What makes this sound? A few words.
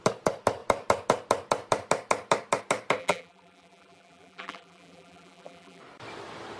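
hand saw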